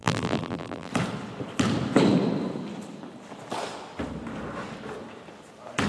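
A basketball bouncing on a sports-hall floor: about six irregularly spaced thuds, each followed by an echo in the hall.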